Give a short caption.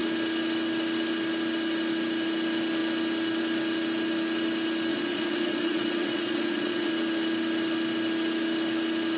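Pump and electric motor of a diesel fuel filter cart running steadily, a constant hum at one pitch as it pushes fuel through the filters.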